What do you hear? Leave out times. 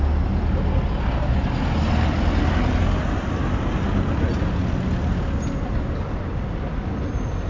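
City street traffic.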